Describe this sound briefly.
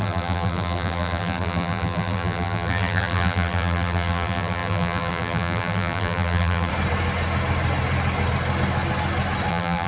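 Kobelco crawler excavator's diesel engine running steadily, a low even drone that holds the same pitch without revving.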